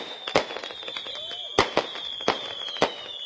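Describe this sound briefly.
Fireworks display: a string of sharp bangs and cracks, irregularly spaced with several close together, over high whistles that slide slightly downward in pitch.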